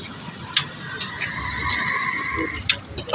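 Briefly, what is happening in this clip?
Hand-operated Hilti adhesive dispenser being handled.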